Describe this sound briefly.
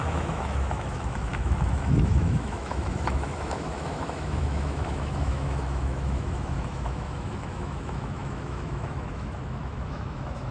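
Chevrolet Silverado 2500HD service truck's engine running as it moves off.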